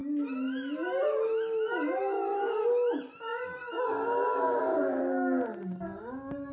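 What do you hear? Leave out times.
Two Great Danes howling together: long howls that waver up and down in pitch, the two voices often overlapping at different pitches, with a few short breaks for breath.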